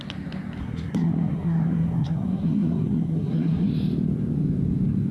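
Low, steady engine rumble that gets louder about half a second in, with a few light clicks before it.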